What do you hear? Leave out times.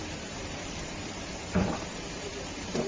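Sliced celery and dried scallops sizzling steadily in a wok, with a spatula now and then scraping and knocking against the pan as the vegetables are stirred.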